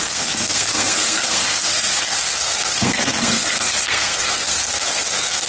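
Sliced onions frying in oil in an aluminium kadai, a steady sizzle, with a steel ladle stirring and scraping against the pan a couple of times a little past halfway.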